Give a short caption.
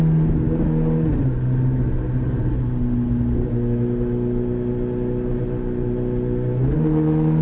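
Kawasaki ZX-14R's inline-four engine with an Akrapovic exhaust running under way. The note holds steady for stretches and shifts pitch up and down several times as the revs change.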